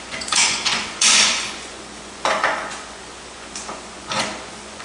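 Wrench and steel pedal clunking and scraping as a pedal is threaded onto a bicycle crank: four short sounds, the loudest about half a second in.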